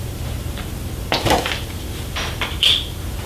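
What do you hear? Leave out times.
Plastic hub protectors being worked off a road bike wheel's hub: a few sharp clicks and rattles.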